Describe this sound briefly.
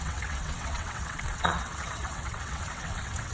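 Tomato and minced-meat sauce simmering in a wide pan, bubbling steadily.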